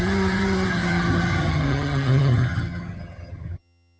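Yamaha YXZ1000R side-by-side's three-cylinder engine running hard at high revs, its pitch falling from about halfway through as the revs drop, then cut off suddenly just before the end.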